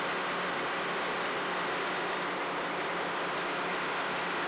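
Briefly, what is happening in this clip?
Old Meadows circular sawmill running steadily: the power unit and the spinning head saw blade make a loud, even drone with no change in pitch.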